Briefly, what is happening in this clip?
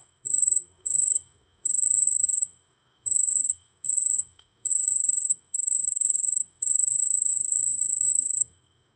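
Cricket singing with its forewings held raised.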